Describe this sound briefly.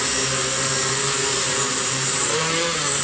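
OFM GQuad-8 octacopter's eight electric motors and propellers running steadily in a low hover.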